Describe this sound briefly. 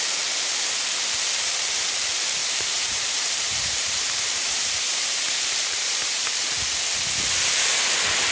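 Tall plunge waterfall falling into its rock pool.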